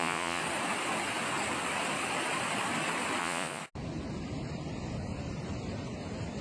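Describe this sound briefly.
Rushing floodwater: a loud, steady rush of fast-moving muddy water.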